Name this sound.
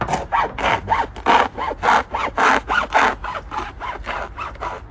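hand saw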